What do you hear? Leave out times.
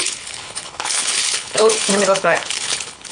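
Small plastic baggies of diamond-painting resin drills crinkling as they are picked up and handled, with a few brief words spoken.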